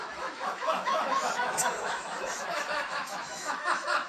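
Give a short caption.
Audience laughing.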